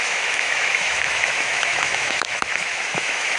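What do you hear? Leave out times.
Heavy tropical rain falling on a river's surface: a steady hiss with many sharp drop impacts scattered throughout.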